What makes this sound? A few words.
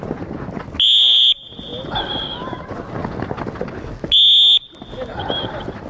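whistle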